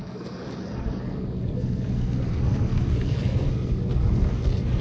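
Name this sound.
wind and surf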